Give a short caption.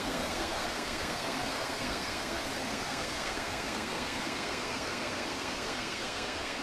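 Waterfall.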